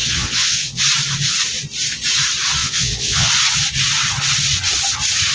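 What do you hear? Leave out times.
Stiff hand scrub brush scouring a wet, soapy concrete floor in quick repeated strokes.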